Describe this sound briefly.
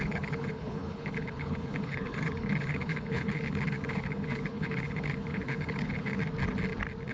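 Wind rushing over the microphone of a camera riding on a bicycle, a steady buzzing rush mixed with tyre noise on the paved road.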